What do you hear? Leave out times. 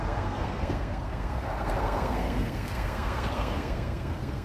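Wind buffeting the microphone: a steady low rumble.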